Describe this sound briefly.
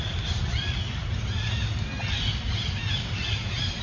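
Birds chirping repeatedly in quick short calls.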